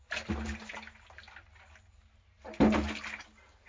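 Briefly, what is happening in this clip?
Water splashing and sloshing in a tub crowded with frogs, in three bursts.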